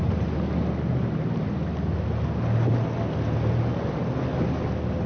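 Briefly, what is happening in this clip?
Several outboard motors on a center-console boat running steadily through choppy water, with water rushing off the hull and wind noise on the microphone.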